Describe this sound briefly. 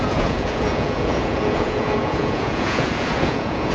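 Sightseeing trolley train running, heard from inside the carriage: a steady rumble of wheels on rails with a clickety-clack and a faint wheel squeal now and then.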